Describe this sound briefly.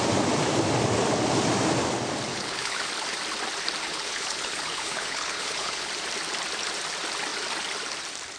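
Melt water running and trickling as a steady rush.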